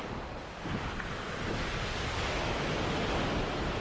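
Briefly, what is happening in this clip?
Sea waves breaking and washing up the shore in two surges.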